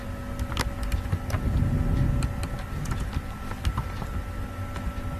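A few scattered computer keyboard key clicks while code is entered in an editor, over a faint steady hum.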